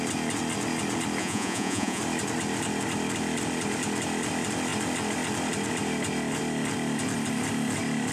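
A Jawa 350's two-stroke twin-cylinder engine idling steadily with a fast, even exhaust beat. It is running cold on the enricher (choke) just after starting.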